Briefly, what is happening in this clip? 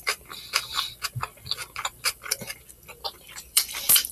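A person chewing a mouthful of Philly cheese steak sub close to the microphone: irregular small mouth clicks.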